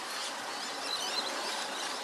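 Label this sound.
surf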